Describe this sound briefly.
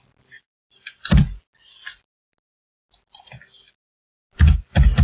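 Computer keyboard keystrokes typing numbers in short runs.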